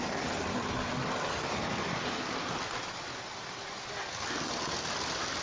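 Busy exhibition-hall ambience: indistinct chatter over a steady noisy rumble, with a few sharp clicks in the first second and a half.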